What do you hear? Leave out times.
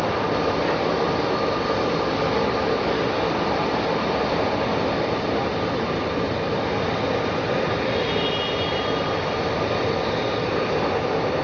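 British Aerospace BAe 146-200's four Lycoming ALF502 turbofan engines running at taxi power as the jet rolls along the taxiway: a steady rush with a high, steady whine over it.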